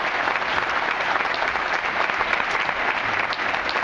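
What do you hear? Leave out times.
Audience applauding.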